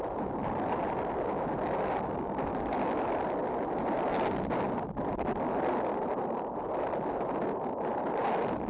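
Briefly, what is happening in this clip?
Strong wind buffeting the nest camera's microphone.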